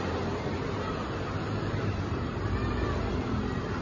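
Intercity coach's diesel engine running past close by as the bus turns, a steady low engine note over the hiss of road traffic.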